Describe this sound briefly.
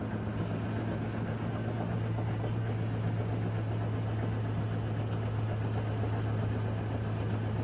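SEAT Leon Supercopa race car's engine heard from inside the cockpit, running with a steady drone while the car rolls slowly down the pit lane.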